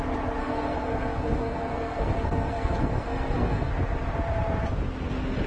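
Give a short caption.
Duramax diesel tow truck engine idling with a steady low rumble, with scattered metallic clanks and knocks as wheel dollies and gear are handled.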